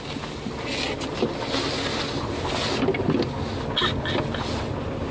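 Car running and moving, heard from inside the cabin as a steady rushing noise, with a few small knocks and one sharp click about four seconds in.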